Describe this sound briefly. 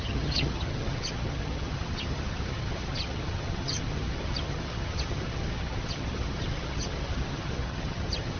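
Sparrows chirping in a dense, busy chorus.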